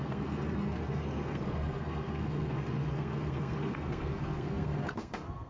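A pan of spicy squid noodle stew boiling hard over a gas burner, with a steady low rumble. It cuts off with a click about a second before the end.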